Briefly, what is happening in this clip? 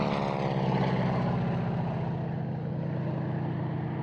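A de Havilland Canada DHC-2 Beaver's Pratt & Whitney R-985 Wasp Junior nine-cylinder radial engine and propeller during low flypasts.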